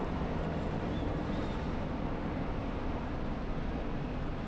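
A formation of military helicopters flying past overhead, a steady loud rumble of rotors and engines.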